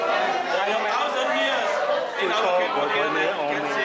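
Speech: a man talking, with chatter of other voices behind him.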